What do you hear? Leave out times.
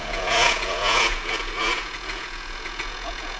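Motocross dirt bike engine revving in several short bursts, the pitch rising and falling with each blip of the throttle.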